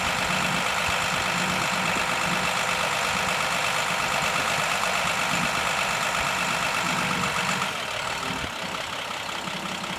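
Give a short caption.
Tractor engine running steadily while the hydraulics swing open the tipping trailer's up-and-over tailgate.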